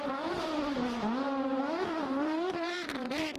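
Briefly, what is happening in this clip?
Porsche Carrera GT's V10 engine revving hard as it pulls away.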